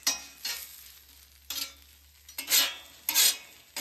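Metal spatula scraping across a hot flat-top griddle as fries are pushed around, about seven short strokes, with faint sizzling of the frying fries between them.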